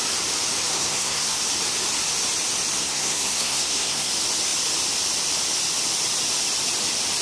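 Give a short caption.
Waterfall cascading over a volcanic-rock wall into a pond.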